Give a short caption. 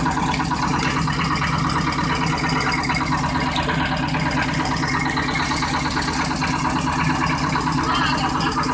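Fishing boat's diesel engine running steadily, a low even drone with a fast regular pulse.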